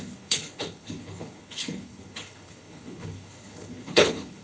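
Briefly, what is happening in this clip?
A cat pawing at a door's lever handle and latch: irregular clicks and rattles of the handle, a few sharper knocks among them, at uneven intervals.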